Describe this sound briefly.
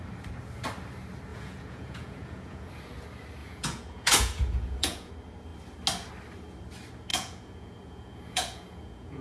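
Hotel room door being opened and closed.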